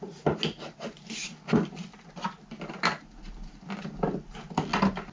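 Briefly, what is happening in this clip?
Hands assembling a metal detector's shaft and coil: irregular clicks, taps and knocks from the parts being handled and fitted together.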